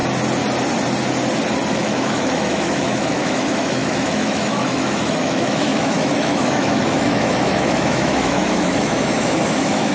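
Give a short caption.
Twin-turboprop airliner taxiing.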